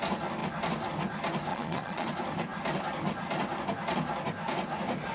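HP DeskJet 2820e inkjet printer printing a page, its mechanism running steadily with rapid, evenly repeated clicks as the sheet feeds through.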